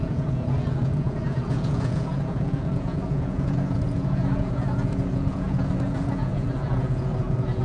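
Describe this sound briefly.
City bus heard from inside the passenger cabin.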